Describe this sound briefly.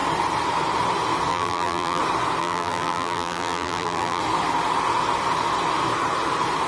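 Handheld electric hair dryer running steadily, blowing a continuous rush of air over a long-haired cat's fur to dry it after a bath.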